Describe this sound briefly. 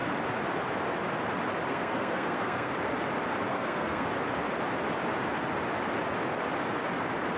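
Fast, shallow river rushing over rocks in rapids: a steady, unbroken noise of running water.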